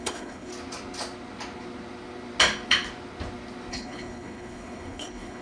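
A metal cookie scoop and fork clinking and tapping against a metal cookie sheet as dough balls are set in place. The clicks are short and scattered, with the two loudest close together about two and a half seconds in.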